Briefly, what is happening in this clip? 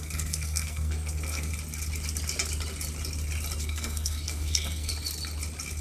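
Steady rain, with drops pattering and dripping close by over a steady low hum. A few short high chirps come through.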